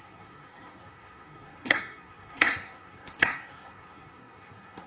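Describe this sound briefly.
Kitchen knife cutting squash into chunks on a wooden cutting board.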